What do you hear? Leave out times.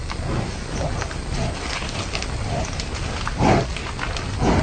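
Rhinoceros snorting: three short puffs of breath.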